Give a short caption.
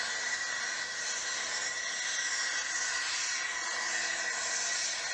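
Diesel farm tractor engine at full throttle under heavy load, pulling a weight sled. The sound is a dense, steady engine noise with no break.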